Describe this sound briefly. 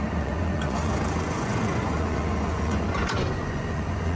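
Tractor engine running steadily under load.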